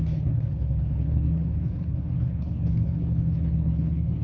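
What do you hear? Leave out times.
Tractor engine running steadily under load while pulling a nine-section field harrow.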